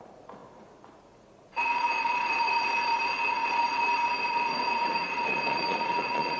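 Electric station alarm starting suddenly about two seconds in and sounding continuously in one shrill, unbroken tone. Faint footfalls of people running come before it and under it.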